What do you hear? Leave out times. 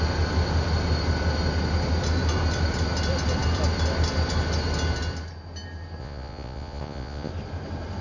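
Wheeling and Lake Erie diesel freight locomotive 7019 working a train of rock hopper cars, with a steady low rumble.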